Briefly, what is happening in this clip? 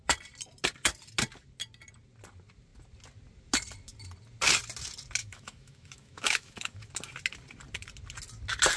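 Plastic and metal parts of a toy tanker truck cracking and snapping under sandal heels and soles, with loose pieces scraping and clinking on concrete.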